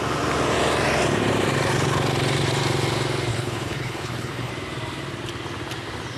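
A motor vehicle passing by: its engine noise swells to a peak about one and a half seconds in, then fades away.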